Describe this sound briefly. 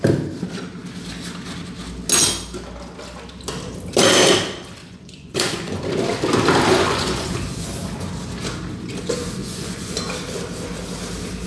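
Dishes, metal pots and cutlery knocking and clinking against each other as they are washed by hand in a kitchen sink.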